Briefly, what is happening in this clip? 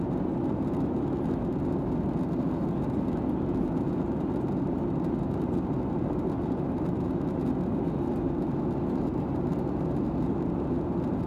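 Steady low drone inside the passenger cabin of a Boeing 737-800 in flight: its CFM56-7B turbofan engines and the airflow over the fuselage.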